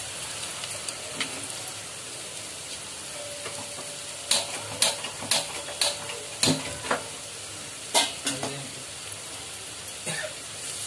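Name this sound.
frying food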